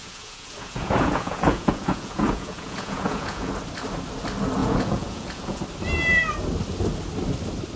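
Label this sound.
thunderstorm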